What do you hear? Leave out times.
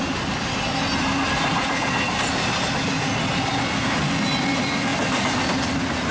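Double-stack container freight cars rolling past close by, a continuous rumble of wheels on rail.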